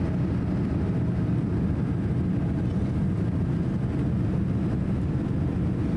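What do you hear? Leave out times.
Cabin noise of a Boeing 787-8 climbing out just after takeoff: its twin turbofan engines and the rushing air make a steady low rumble.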